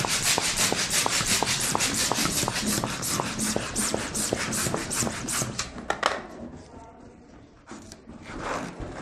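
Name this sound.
balloon pump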